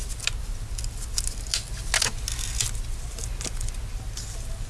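Sharp little clicks and taps of plastic connectors and cables being handled inside an opened laptop, about half a dozen, the loudest about one and a half seconds in, over a steady low hum.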